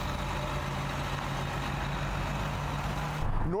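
Coach bus's diesel engine running with a steady low hum, cut off suddenly about three and a half seconds in, where a man's voice begins.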